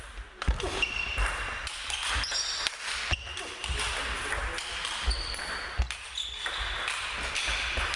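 Table tennis rally: the celluloid ball clicking sharply off the rackets and the table at irregular intervals, with voices chattering in the background.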